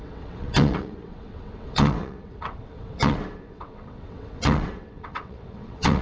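A sledgehammer striking the steel chassis frame rail of an Isuzu truck during a double-chassis conversion. It lands five heavy blows at an even pace, about one every second and a half, and each rings briefly. Lighter metal clinks fall between the blows.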